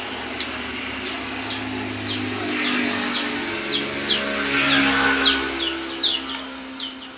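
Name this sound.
bird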